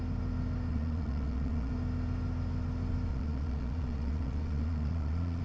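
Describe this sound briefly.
A diesel engine running steadily, driving the boom lifting the radiator, with a steady low drone and a constant hum above it.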